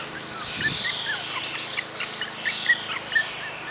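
Outdoor birdsong: many short chirps in quick succession, with a faint steady hum of insects behind.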